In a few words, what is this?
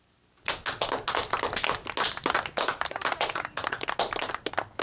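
applause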